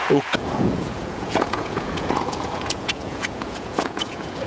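Tennis serve and rally: several sharp racquet-on-ball hits, the first about one and a half seconds in, over a low stadium crowd murmur.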